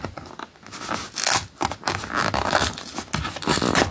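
Plastic blister packaging and cardboard backing of a toy-train package crackling and tearing as it is worked open by hand, with irregular crinkling and several sharp cracks.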